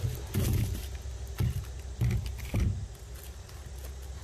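Firework packages being handled: a brief rustle, then three sharp knocks about half a second apart as the packs are moved and set down, over a steady low rumble.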